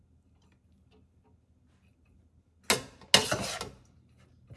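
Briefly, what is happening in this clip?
A bowl scooping and spreading cooked rice in a large metal pot, clattering and scraping against the pot in several short bouts with quiet stretches between.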